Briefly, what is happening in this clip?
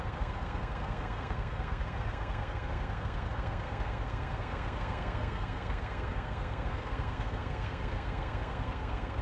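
An engine idling steadily, with a constant low rumble.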